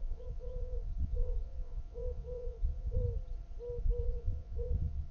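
Short, low hooting calls repeated two or three times a second, at slightly different pitches as if several animals are calling together. An irregular low rumble runs underneath.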